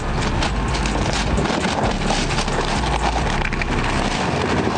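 2020 Land Rover Defender creeping slowly uphill in low range, its tyres crunching and crackling over loose rocks and gravel, with the engine running low and steady underneath.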